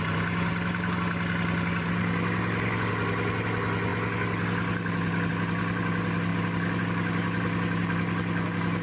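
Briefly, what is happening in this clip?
Bugatti Chiron's quad-turbocharged 8.0-litre W16 engine idling at a steady, even pitch through its exhaust.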